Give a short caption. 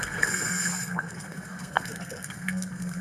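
Underwater sound heard through a dive camera's housing: a steady low hum under a wash of water noise.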